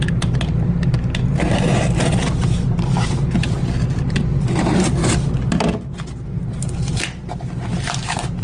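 Utility knife slitting packing tape on a cardboard box: scraping and crackling of tape and cardboard, with a run of short clicks and taps, the sharpest about five and a half seconds in.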